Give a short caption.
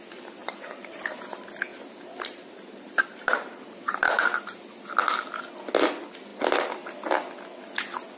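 Biting and chewing on a white slate pencil coated in red clay paste: a long run of sharp, brittle crunches.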